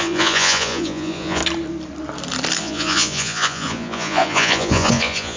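Close-miked eating sounds of spicy instant noodles being chewed, with many short, sharp clicks and crackles of mouth sounds and cutlery against bowls.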